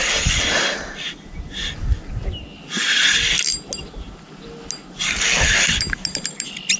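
Spinning reel being cranked in short bursts while a fish pulls on the line, with fabric rustling against the camera. A quick run of sharp clicks comes near the end.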